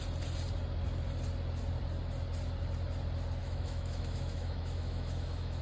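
Steady low hum of an idling engine, even and unbroken, with a few faint higher steady tones over it.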